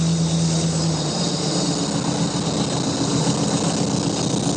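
Classic Lada four-cylinder engine running, driving the gear-type hydraulic pump that powers the car. Its steady tone drops and turns rougher about a second in.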